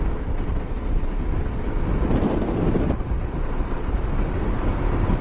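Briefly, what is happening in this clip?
Motorcycle running steadily while being ridden, under heavy wind rumble on the rider's microphone.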